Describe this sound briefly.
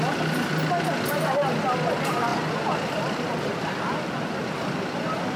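Outdoor street ambience: several voices talking indistinctly in the background.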